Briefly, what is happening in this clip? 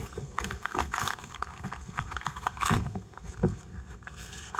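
A stickered 3x3 puzzle cube being turned by hand. The plastic layers click and scrape in quick, irregular runs with short pauses, and there are a few louder knocks.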